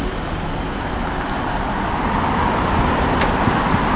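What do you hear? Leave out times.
Road traffic: several cars pass one after another, their tyre and engine noise swelling and fading over a steady traffic hum.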